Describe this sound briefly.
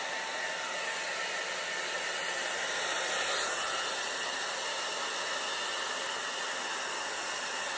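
Hair dryer running steadily, blowing across wet acrylic paint to push a bloom out. It swells briefly in loudness a few times as it moves.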